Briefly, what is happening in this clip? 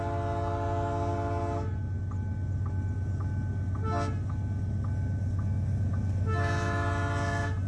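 An approaching MRS freight train's diesel-electric locomotive runs with a steady low engine hum that grows louder.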